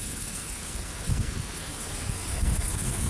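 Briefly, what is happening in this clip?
Marsh ambience: a steady high-pitched hiss of insects, with low gusts of wind rumbling on the microphone.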